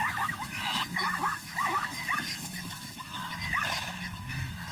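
Plains zebras calling: a run of short, barking yelps, several a second.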